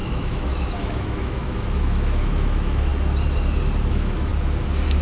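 Cricket chirping in a fast, even high-pitched pulse over a low steady rumble.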